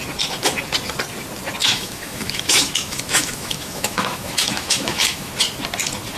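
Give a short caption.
A man eating a chicken drumstick with his mouth close to the microphone: wet lip smacks and chewing as he bites and tears at the meat, many short clicks.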